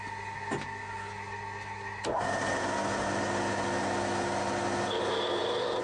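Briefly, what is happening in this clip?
Drill press spindle running with a steady hum.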